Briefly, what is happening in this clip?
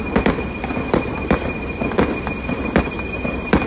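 Fireworks display shells bursting.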